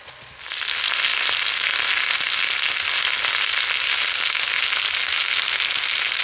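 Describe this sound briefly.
Fried chicken pieces sizzling in a pan of bubbling garlic sauce as they are turned and coated.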